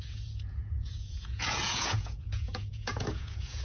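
An old book page being torn along a clear deckle-edge tearing ruler: one quick rip lasting about half a second, midway through. A couple of light clicks follow shortly after.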